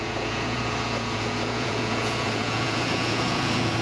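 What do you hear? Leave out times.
Diesel freight locomotive passing close by.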